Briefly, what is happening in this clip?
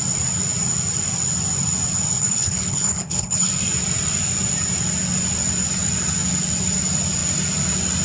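Steady low hum of an idling engine, with a constant high-pitched whine above it.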